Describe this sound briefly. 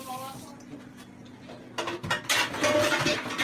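Pots, pans and utensils clattering and clinking while dishes are washed by hand in a kitchen sink.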